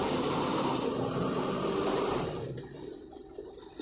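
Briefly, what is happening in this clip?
Excavator at work loading sand-and-gravel fill.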